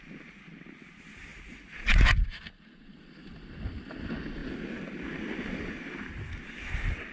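Snowboard sliding and edge-scraping over groomed snow through turns, with a rushing noise. About two seconds in comes a much louder rush of noise lasting about half a second.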